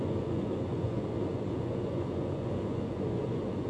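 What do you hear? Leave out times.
Hotpoint Ultima S-Line tumble dryer running mid-cycle, a steady even machine hum with no knocks or changes.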